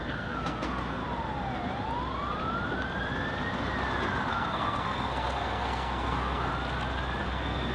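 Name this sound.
siren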